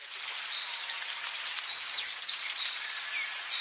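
Forest ambience: a steady high insect drone, with a few short bird chirps sweeping down in pitch about halfway through and again near the end.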